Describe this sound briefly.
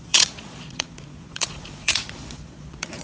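Paper and a sticker being handled and pressed onto a planner page: a few short, sharp ticks and crinkles.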